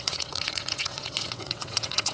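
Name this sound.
plastic packet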